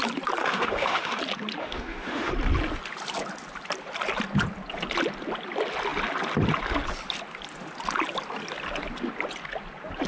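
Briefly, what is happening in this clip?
Canoe paddle strokes: the blade dipping and pulling through lake water.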